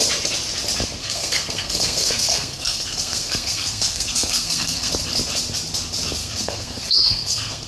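Pug puppy's claws clicking rapidly on a wooden floor as it scampers in circles, over the swish of a cloth mop pushed across the floor. A brief high squeak about seven seconds in.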